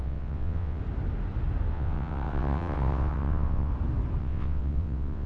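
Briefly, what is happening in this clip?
Wind rumbling on the microphone of a camera riding on a moving bicycle.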